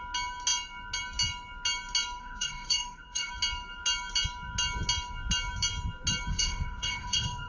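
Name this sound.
church bells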